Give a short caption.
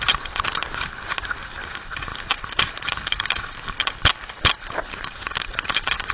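Rustling and rattling of a small camera worn by a Jack Russell terrier: fur rubbing over the microphone and the housing knocking as the dog moves, with many sharp clicks.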